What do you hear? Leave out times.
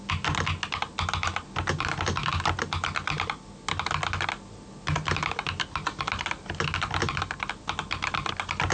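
Touch typing on a Skyloong mechanical keyboard.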